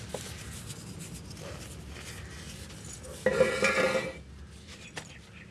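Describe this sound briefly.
Hands crumbling soft, dry cement into dusty powder: a gritty rustle with small cracks and ticks.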